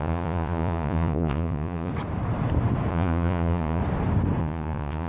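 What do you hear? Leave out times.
Steady outdoor rumble of traffic and wind on the microphone, with a light click or two as the car's driver's door is opened.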